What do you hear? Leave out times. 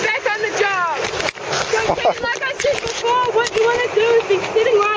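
River water rushing and splashing around an inflatable raft in a rapid, with the rafters shrieking and shouting throughout.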